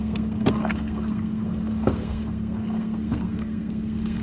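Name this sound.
trolling motor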